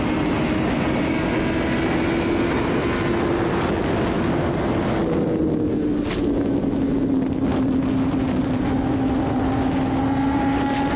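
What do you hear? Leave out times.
Sport motorcycle engine at highway speed heard from on board, over heavy wind rush.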